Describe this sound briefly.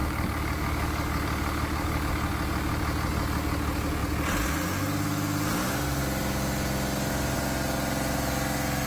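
1999 Cummins ISB 5.9-litre inline-six turbodiesel running at idle, with a steady diesel clatter.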